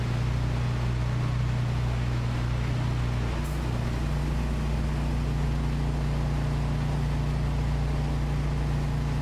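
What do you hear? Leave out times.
Hot-water pressure washer trailer running, with a steady engine hum under a hiss of spray and vacuum recovery from a 30-inch vacuum surface cleaner on concrete.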